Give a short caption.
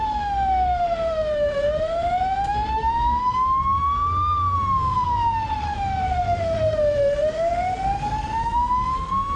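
A siren wailing.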